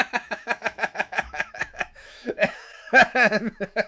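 A man laughing: a long run of quick, even chuckles, then a louder burst of laughter about three seconds in.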